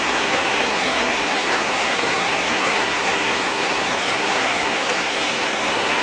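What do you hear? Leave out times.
Steady rain falling, with water streaming and dripping off the roof edge overhead.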